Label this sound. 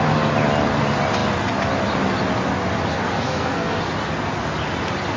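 siren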